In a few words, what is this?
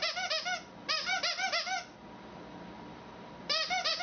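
squeaky toy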